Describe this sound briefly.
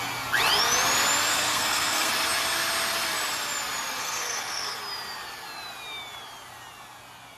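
Triton TRJ001 router's motor run with its wiring bridged directly by pliers, bypassing the speed controller. A few sharp clicks as contact is made.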